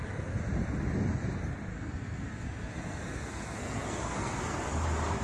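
Wind blowing across a phone's microphone: a steady rushing noise with a heavy low rumble.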